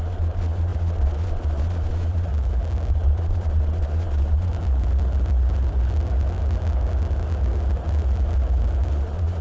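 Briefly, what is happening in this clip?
Beijing subway train running through a tunnel, heard from inside the car.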